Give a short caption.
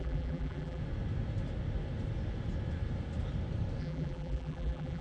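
Steady roar of an Airbus A319-132's IAE V2500 turbofan engines and rushing airflow, heard inside the cabin from a window seat beside the wing engine, with a faint steady hum running through it.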